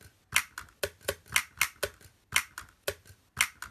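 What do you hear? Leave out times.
Solenoid-driven toys playing a looped MIDI rhythm: inflatable balloon clappers slapping together and a solenoid striker tapping a small drum.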